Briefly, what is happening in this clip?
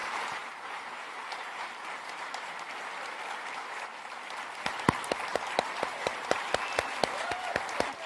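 Audience applauding in a theatre hall, a dense even patter of many hands.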